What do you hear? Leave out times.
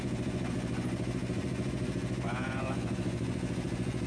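Kawasaki Ninja 250 FI's fuel-injected parallel-twin engine idling steadily.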